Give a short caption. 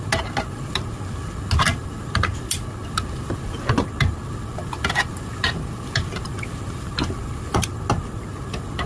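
Scattered clicks and light knocks of kitchen utensils, metal tongs tapping a frying pan as whole squid are turned in water, over a faint steady hum.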